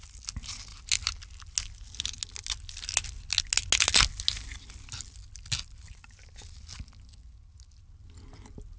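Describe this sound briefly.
Close-miked eating sounds: crab shell cracking and crackling between gloved hands.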